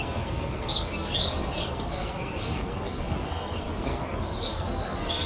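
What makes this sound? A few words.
bird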